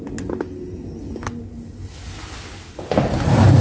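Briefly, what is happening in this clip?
Handling noise from a phone being picked up and moved.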